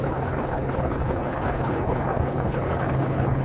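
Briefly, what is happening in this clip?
A heavy engine running steadily: a constant low hum under a dense wash of mechanical noise.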